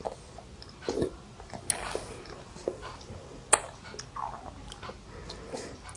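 A baby sucking milk from a feeding bottle's nipple: faint, irregular sucking clicks, with a sharper click about three and a half seconds in.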